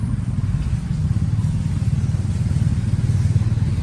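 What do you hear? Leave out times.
Steady low rumble of an idling engine. A few faint, short, high falling chirps sound over it.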